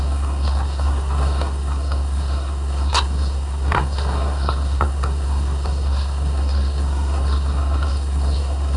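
Small clicks and taps of a screwdriver and metal parts while the motor end cover of a handheld circular saw is unscrewed, with three sharper clicks in the middle. Under them a steady low hum, with faint high chirps repeating.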